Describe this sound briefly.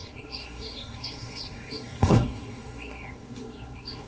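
Small birds chirping over and over in short, quick calls in the background.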